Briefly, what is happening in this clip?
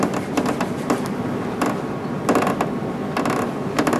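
Irregular small clicks and creaks over steady room noise.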